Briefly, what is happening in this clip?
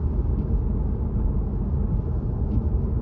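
Steady road noise heard inside a car cabin at freeway speed: a low rumble of tyres and engine on a wet road.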